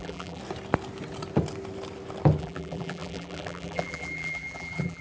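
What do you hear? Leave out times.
Microwave oven running with a low hum while it melts butter.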